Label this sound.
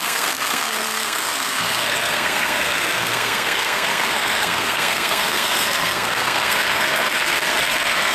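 frying pan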